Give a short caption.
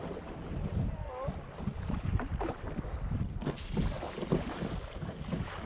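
Paddle strokes splashing and water sloshing against the nose of an inflatable stand-up paddleboard gliding through shallow floodwater, with wind buffeting the microphone.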